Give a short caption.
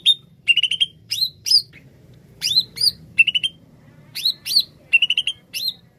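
Caged male cucak ijo (green leafbird) singing at full volume (gacor): short rising whistled notes and quick chattering runs.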